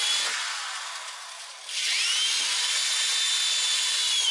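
Corded electric drill running at speed against pine tongue-and-groove ceiling boards. It stops about half a second in, then spins up again with a rising whine about two seconds in and runs on steadily, dipping briefly near the end.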